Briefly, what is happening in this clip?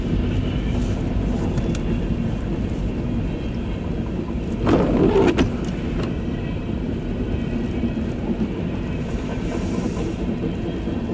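Freight train of gondolas and tank cars rolling steadily past a grade crossing: a continuous rumble of steel wheels on rail, heard from inside a car.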